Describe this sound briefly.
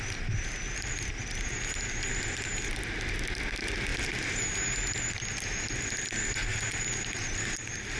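Snowboard scraping over packed snow, with wind rushing on the camera's microphone during a fast run downhill.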